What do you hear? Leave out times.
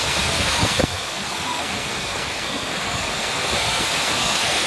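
Thunderstorm: heavy rain pouring down steadily.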